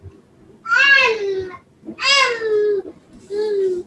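A cat meowing three times, about a second and a half apart, each meow a smooth falling call, heard over a video-call connection.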